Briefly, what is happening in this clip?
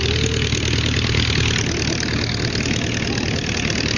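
A de Havilland Tiger Moth biplane's engine running steadily in flight, heard from the open cockpit with wind rushing over the microphone.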